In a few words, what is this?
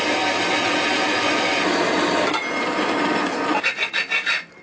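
bandsaw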